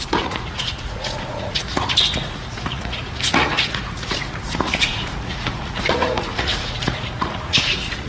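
Tennis rally on a hard court: rackets strike the ball with sharp pops about every second or so, and players' shoes scuff and step on the court between shots.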